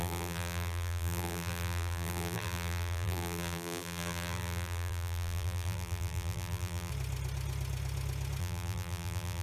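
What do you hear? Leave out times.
Dune buggy engine being started from a portable lithium jump-starter pack, with its own battery disconnected.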